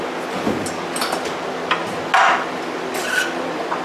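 Honda EB5000 portable generator running steadily while its output is being tested after the brushes were cleaned, with a short sharp knock about halfway through.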